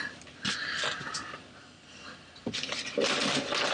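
Handling noises as dropped toiletry products are picked up: a sharp click at the start, a short scratchy rustle about a second in, then more shuffling near the end.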